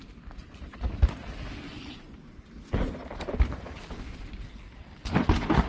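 Mountain bike clattering over rough dirt, with sharp knocks about a second in, a burst of them at three to four seconds, and a dense cluster of heavy clatter near the end.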